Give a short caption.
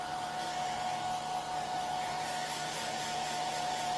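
Handheld hair dryer running steadily, blowing onto a face to dry zombie makeup, with a steady high whine over the rush of air.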